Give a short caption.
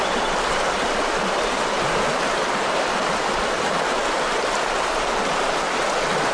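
The Azusa River, a mountain river, flowing in a steady rushing wash of water, with a few short high chirps over it here and there.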